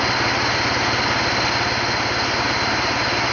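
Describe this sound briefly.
Portable band sawmill running steadily while its blade saws lengthwise through a timber beam: a loud, even machine drone with a steady low hum.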